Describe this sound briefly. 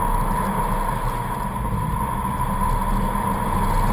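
Jeep Wrangler engine running and its tyres churning through deep snow on a blizzard-covered road, with a steady thin whine throughout.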